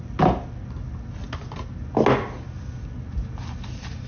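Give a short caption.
Cardboard packaging handled on a wooden table as a sleeve comes off a box.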